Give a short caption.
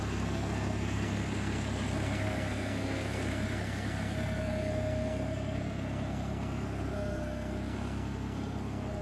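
John Deere 5310 tractor's three-cylinder diesel engine running steadily while it pulls a cultivator through the field.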